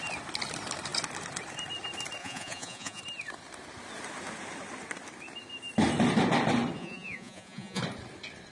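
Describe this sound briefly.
A flock of young racing pigeons taking off together from a release trailer.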